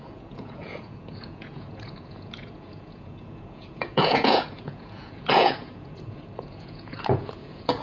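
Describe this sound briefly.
A toddler eating.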